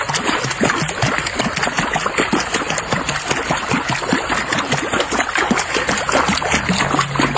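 Splashing, churning pool water, dense with small quick splashes, as a pug puppy paddles through it. A low steady hum joins about six and a half seconds in.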